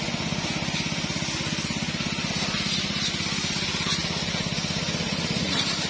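A small petrol engine running steadily with a fast, even beat, mixed with the hiss of a hose spraying water onto a muddy motorcycle.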